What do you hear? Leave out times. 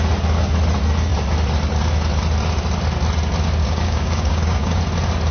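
Dodge Dart drag car's Mopar stroker engine idling steadily through a newly fitted straight-pipe race exhaust, with a deep tone.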